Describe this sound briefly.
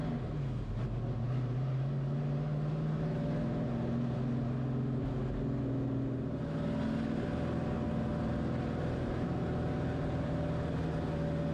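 Race truck's engine heard from inside the cockpit at racing speed, its pitch climbing and dropping again and again as the driver gets on and off the throttle around the short oval.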